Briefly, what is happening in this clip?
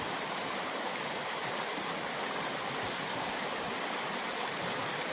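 Shallow river running over rocks and gravel bars: a steady, even rush of water.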